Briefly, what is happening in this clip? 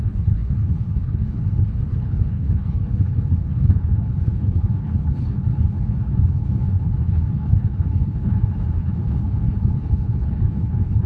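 Steady low rumble of engine and airflow noise inside the passenger cabin of a Boeing 787 Dreamliner on approach.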